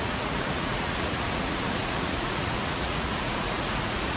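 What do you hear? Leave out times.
Waterfall pouring onto boulders into a pool: a steady, unbroken rush of water.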